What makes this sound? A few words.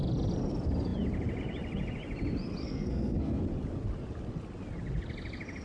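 thunder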